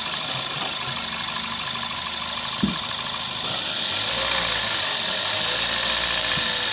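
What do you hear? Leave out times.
Toyota Aqua (Prius C) hybrid's 1.5-litre four-cylinder petrol engine idling roughly with a rattle. The rough idle comes from a lean mixture (code P0171), from unmetered air drawn in through a vacuum leak.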